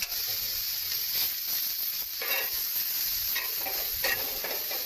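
Food sizzling as it fries in a hot pan, a steady hiss, with a utensil stirring it and clinking or scraping against the pan a few times.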